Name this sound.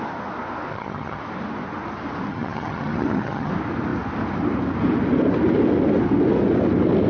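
wind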